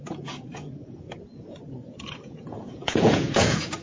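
Two loud gunshots about half a second apart, three seconds in, each with a short ringing tail, after a lull of faint clicks.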